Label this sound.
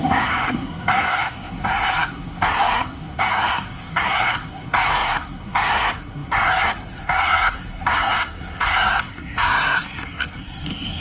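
backup alarm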